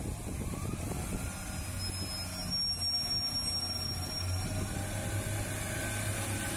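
Class 144 Pacer diesel multiple unit's underfloor diesel engine working hard as the train pulls away from the platform, a steady low drone with tones climbing in pitch as it picks up speed. A thin high whistle sounds for about two seconds partway through.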